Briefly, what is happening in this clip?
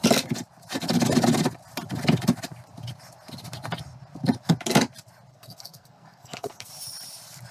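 Irregular metallic clinks, knocks and scrapes as a classic Mini's front top suspension arm.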